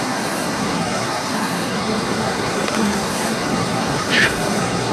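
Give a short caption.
Food sizzling while it cooks, with light clicks and taps of utensils, over a steady low hum.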